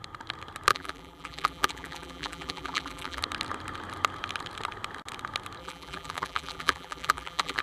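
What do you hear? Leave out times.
Benelli TNT25 motorcycle running steadily at highway speed in heavy rain. Raindrops strike the camera as many sharp ticks over the steady rush of the ride and the engine's low hum.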